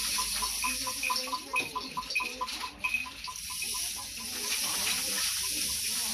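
Rain sticks and small hand shakers played together in a steady, rain-like pouring hiss. A quick, even ticking of about five strokes a second runs through the first half and then fades.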